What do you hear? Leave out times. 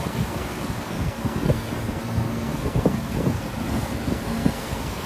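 Wind buffeting the microphone and water rushing and slapping against the hull of a Yamaha 252SE jet boat under way.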